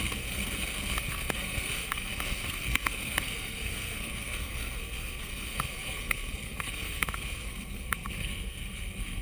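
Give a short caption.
Steady low rumble of a Corvette running at track speed: engine, road and wind noise on a car-mounted microphone.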